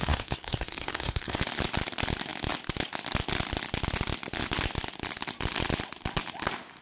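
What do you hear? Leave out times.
A TNT Oblivion consumer fireworks fountain firing.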